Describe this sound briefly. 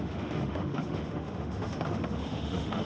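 Miniature railway passenger coaches rolling past, their wheels rumbling and clicking over the rail joints.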